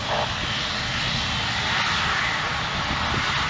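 Emirates Boeing 777's twin jet engines running at taxi power as the airliner rolls and turns: a steady jet rush that swells slightly about one and a half seconds in.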